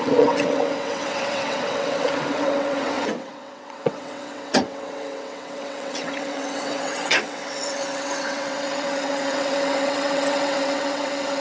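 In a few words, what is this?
truck engine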